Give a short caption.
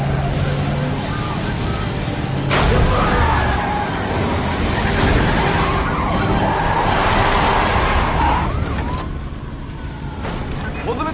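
Vehicle chase: engines running under heavy road noise.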